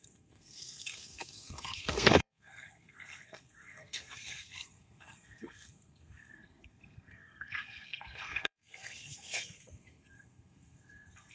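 A noisy rustle that grows and cuts off suddenly about two seconds in. Then faint sloshing and splashing of water as people wade through a pond, with distant voices.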